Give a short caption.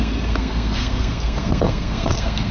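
Steady low background hum of a large store.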